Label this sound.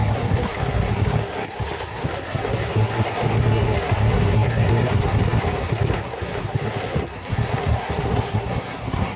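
motorcycle engine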